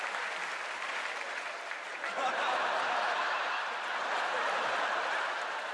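Large theatre audience applauding, swelling louder about two seconds in, heard from among the seats.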